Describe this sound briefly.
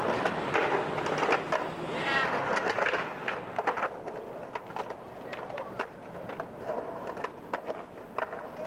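Skateboard sounds.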